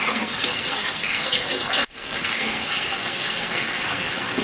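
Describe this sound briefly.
Water running from a kitchen faucet into the sink.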